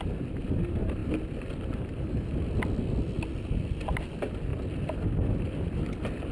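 Mountain bike descending a bumpy grass singletrack at speed: a steady low rumble of tyres and wind on the microphone, with scattered sharp clicks and rattles from the bike.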